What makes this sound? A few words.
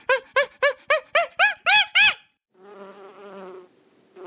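insect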